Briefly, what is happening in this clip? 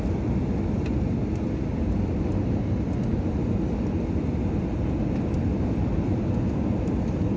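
Steady cabin noise of an Airbus A320neo on descent, heard inside the cabin by a window seat: a low, even drone of the CFM LEAP-1A engines and airflow over the fuselage, with no change in pitch or level.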